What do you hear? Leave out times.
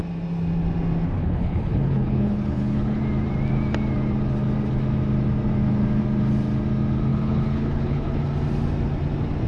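Motorcycle engine running under way.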